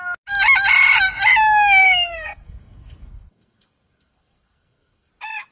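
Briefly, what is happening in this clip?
Roosters crowing: about seven separate crows from different birds, one after another with short silent gaps. Each crow is a long call that rises and falls in pitch.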